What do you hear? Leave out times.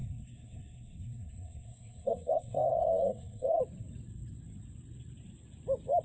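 Spotted dove cooing.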